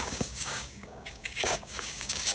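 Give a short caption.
Hoof knife paring the sole and frog of a horse's hoof: a quick, irregular run of short scraping, crackling cuts through the horn.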